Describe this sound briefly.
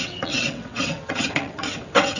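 Stainless-steel plate being scrubbed by hand with a scrubber.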